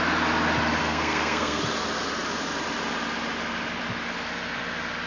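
A van driving past on the road close by, a steady rush of engine and tyre noise that fades slowly.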